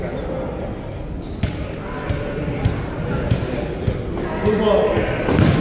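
A basketball being dribbled on a hardwood gym floor: a run of sharp bounces about two-thirds of a second apart starting about one and a half seconds in, the last one near the end the loudest. Chatter of voices echoes in the gym underneath.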